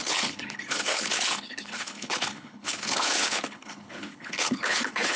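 Plastic snack wrappers and chip bags crinkling as they are handled and packed into a fabric storage bin, in several irregular bursts of rustling with a few light knocks.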